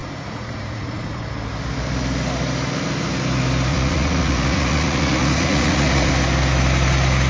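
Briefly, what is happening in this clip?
Diesel engines of heavy articulated lorries moving slowly past one after another.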